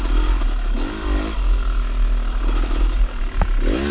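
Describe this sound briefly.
Dirt bike engine revving up and down over and over as it is ridden along a rough trail.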